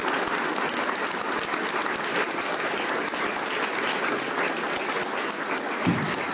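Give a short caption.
Audience applauding, many hands clapping steadily together.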